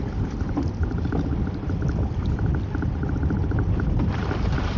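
A fishing reel clicking rapidly in short runs as a bass is played on a bent lure rod, over a steady low rumble of wind on the microphone.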